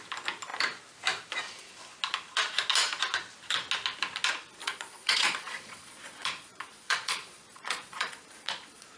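Irregular hard clicks and small clatters of a Rap4 T68 paintball marker's parts being handled, as a section on top of the gun is slid along its body and settled into place.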